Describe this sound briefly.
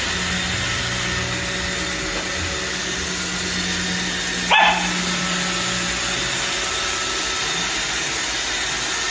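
Pug barking at a running robot vacuum: the vacuum's steady whir runs throughout.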